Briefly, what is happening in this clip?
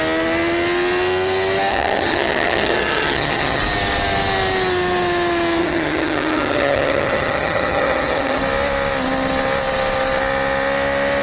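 BMW HP4 superbike's inline-four engine at high revs, heard from on board.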